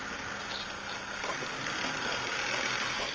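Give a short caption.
Model train running along the layout track.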